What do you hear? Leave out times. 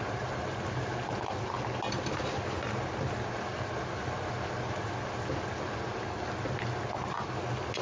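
Brown crab and leeks sizzling in a hot cast-iron pot.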